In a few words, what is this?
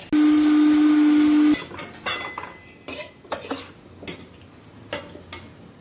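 mixer grinder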